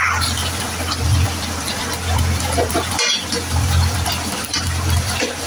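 Chicken simmering and sizzling in a thick sauce in a nonstick frying pan while a metal spatula and spoon stir it, with scrapes and short clicks against the pan, one sharper click about two and a half seconds in. A steady low hum runs beneath.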